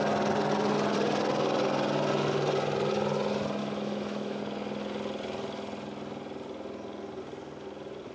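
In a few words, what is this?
air compressor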